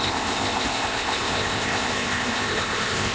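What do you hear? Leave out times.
Black+Decker countertop blender running steadily, its motor holding one even pitch as it blends a thick, creamy mixture in the jar.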